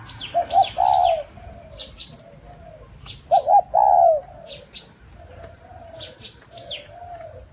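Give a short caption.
Spotted doves cooing in repeated low phrases.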